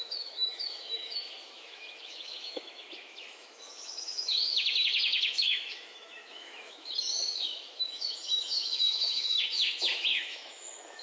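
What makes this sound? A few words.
bird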